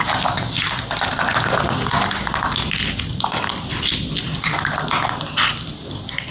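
A baby macaque biting and chewing melon slices: faint, quick clicks of eating that go quiet briefly near the end.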